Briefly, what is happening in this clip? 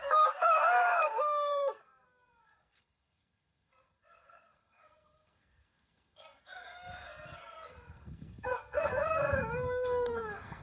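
Aseel roosters crowing, about six crows one after another with short pauses between. The louder crows end in a falling, drawn-out note.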